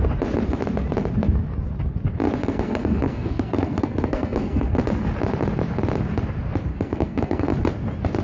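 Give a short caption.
Fireworks display.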